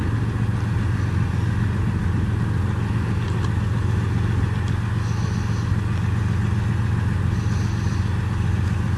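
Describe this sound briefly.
A car on the road with a steady low rumble.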